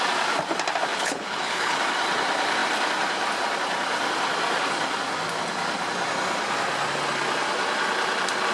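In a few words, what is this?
vehicle engine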